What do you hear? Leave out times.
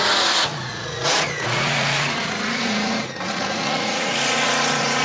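Monster truck engine running hard and revving, its pitch rising and falling.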